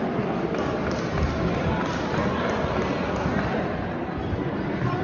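Indistinct chatter of many people echoing in a large hall, with a few scattered light thumps.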